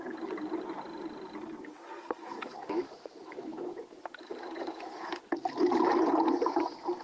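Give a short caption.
Muffled underwater bubbling and gurgling of a scuba diver's exhaled breath from the regulator, with scattered sharp clicks.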